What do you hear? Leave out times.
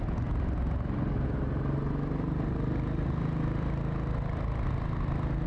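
KTM 690 SMC R's single-cylinder engine running through a Leovince SBK aftermarket exhaust while riding, its revs rising and falling several times.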